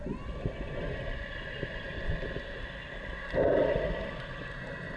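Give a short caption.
Underwater sound of scuba divers' exhaust bubbles rising past the camera.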